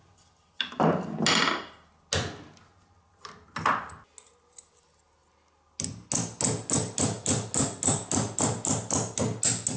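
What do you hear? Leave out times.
Hammer tapping a steel hinge on a small anvil to bend it near the pin.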